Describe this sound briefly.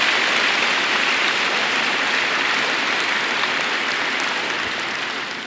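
Large audience applauding steadily.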